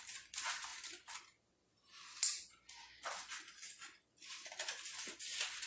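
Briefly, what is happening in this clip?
Plastic wrapping crinkling and rustling in irregular bursts while the booster seat's strap set is unwrapped and handled, with sharp clicks and clacks of the straps' plastic buckles.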